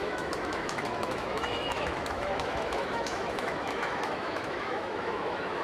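Outdoor crowd chatter: many voices talking at once, with no one speaking clearly. Scattered sharp clicks run through the first two-thirds.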